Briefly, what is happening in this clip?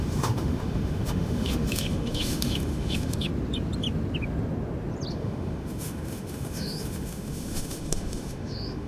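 Common buzzard chick begging with short, high-pitched chirps.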